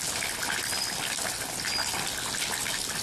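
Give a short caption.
Steady rainfall with dense dripping and pattering of drops. Short high chirps from a small animal come now and then.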